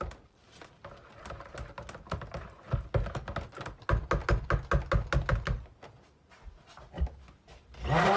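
A stick blender's motor whine falls away at the start. Then comes a run of quick clicks and light knocks as the blender head is worked around in a plastic pitcher of soap batter. Near the end the stick blender starts up again, its whine rising quickly and then running steadily.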